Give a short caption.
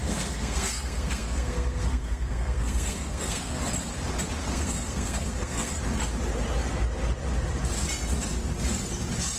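CSX GE AC4400CW diesel-electric locomotive rolling slowly past at close range, its diesel engine giving a loud, steady low rumble.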